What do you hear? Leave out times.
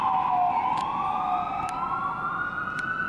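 Fire engine siren wailing in slow rising and falling sweeps.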